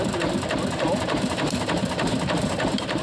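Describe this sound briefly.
1940 Ruston & Hornsby narrow gauge diesel locomotive's engine idling with a rapid, even beat.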